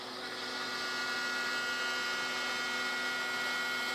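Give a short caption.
CNC router spindle and its dust-collection vacuum running while the bit mills a 3/16-inch aluminum plate: a steady hum under a loud hiss.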